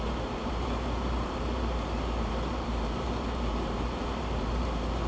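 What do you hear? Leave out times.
Air-conditioning condenser fan running with a steady drone and a constant low hum, while the unit's compressor is not running.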